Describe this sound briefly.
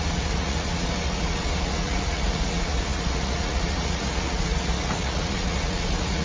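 Steady din of a ship's engine-room machinery.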